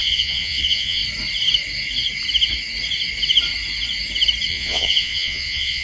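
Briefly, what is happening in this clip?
Night insects trilling in a steady chorus, several pitches layered at once, the strongest a fast, even pulsing chirr. A few faint ticks sound here and there.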